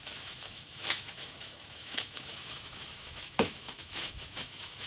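Bubble wrap crinkling and rustling as it is pulled off a plastic playset piece, with three sharp crackles along the way.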